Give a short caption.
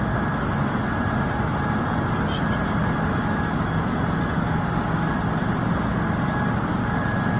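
Steady mechanical drone: a low rumble with a thin, constant whine above it. A few faint short ticks or chips break through now and then.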